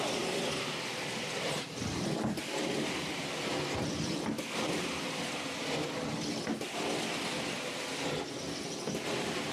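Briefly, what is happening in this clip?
Truck-mount carpet cleaning extraction wand (a hybrid glide) in use on carpet: a steady rushing suction hiss that swells and dips unevenly, with a few knocks along the way.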